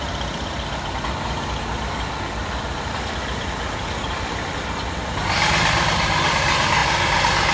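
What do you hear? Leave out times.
An engine idling steadily, a low running hum.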